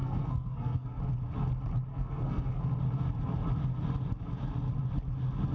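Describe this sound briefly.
Strong wind buffeting the microphone of a camera on a racing bicycle: a steady, loud rumble with a constant low hum underneath.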